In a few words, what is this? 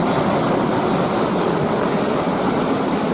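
running water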